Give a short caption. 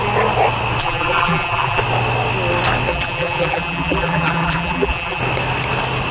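Night insects calling in one continuous high-pitched tone, with faint, indistinct voices murmuring underneath.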